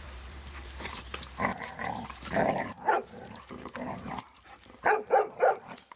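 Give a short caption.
Two dogs play-wrestling and giving short barks and yips.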